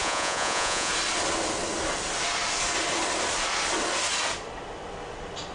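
A steady hiss of rushing air cuts off suddenly about four and a half seconds in. Two light clicks follow near the end.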